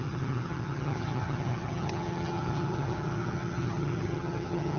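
52-inch Hunter Westminster ceiling fan running steadily on high, its motor giving a constant hum with fainter higher steady tones. The fan has a bad capacitor.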